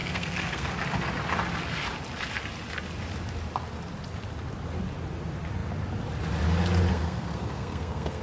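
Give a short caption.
The 2001 Chevrolet Silverado 2500's 6.0L V8 gas engine running.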